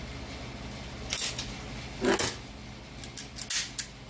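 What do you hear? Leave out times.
Several sharp snips and clicks of hand cutters trimming wire ends.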